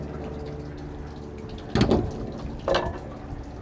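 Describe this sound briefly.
Wet fish fillet and fillet knife handled on a cutting board.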